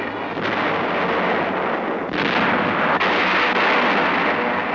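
Artillery bombardment: a series of heavy blasts, with new ones breaking in suddenly less than a second in, a little past two seconds and about three seconds in, each dying away slowly.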